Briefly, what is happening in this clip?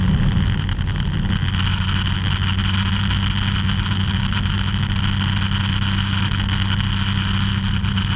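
Ultralight aircraft's engine and propeller droning steadily in flight, heard from inside the open-framed cockpit together with the rush of airflow.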